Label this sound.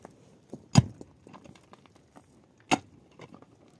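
impacts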